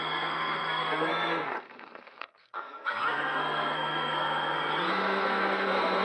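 Electric motor and propeller of a Durafly Tundra RC plane whining steadily. The motor cuts out for about a second around one and a half seconds in, then spools back up with a rising whine, and steps up higher in pitch about four and a half seconds in as the throttle is opened further.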